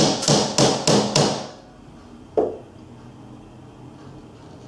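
Claw hammer driving a steel masonry nail through an MDF picture rail into a solid stone wall: a quick run of about five sharp blows, roughly three a second, ending about one and a half seconds in. About a second later comes one duller knock.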